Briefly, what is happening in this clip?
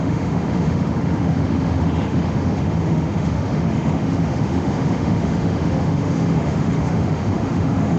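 Steady low rumble of distant city traffic, with a few faint, brief bird chirps scattered through it.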